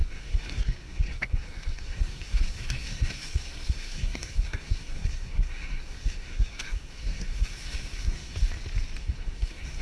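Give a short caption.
Mountain bike riding fast down a dirt forest trail, heard from a camera on the bike: a continuous rumble of irregular low thumps from the tyres and the bike jolting over the ground, with a steady hiss above.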